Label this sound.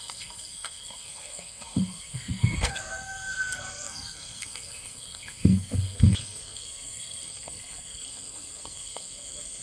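rooster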